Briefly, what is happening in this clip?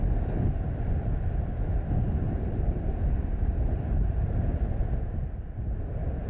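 Airflow from a paraglider in flight rushing over the pilot's camera microphone: a loud, steady wind rush.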